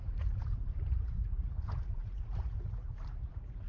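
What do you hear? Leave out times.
Small waves lapping and splashing against the granite shoreline, many short irregular splashes, over a steady low rumble of wind on the microphone.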